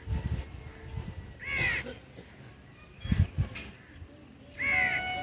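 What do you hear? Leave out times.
Crows cawing in three short bursts of calls.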